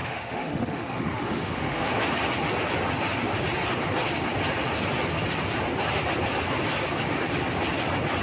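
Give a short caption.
Train wheels running across a steel truss bridge, heard from inside the train.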